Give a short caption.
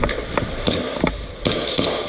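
Airsoft guns firing indoors: about a dozen sharp single cracks at irregular intervals, some close together, among the hard walls of the field.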